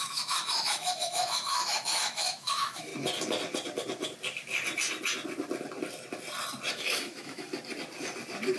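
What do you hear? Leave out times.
Teeth being brushed with a manual toothbrush.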